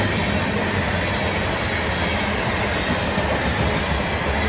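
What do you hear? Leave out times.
A long freight train's cars rolling past at speed.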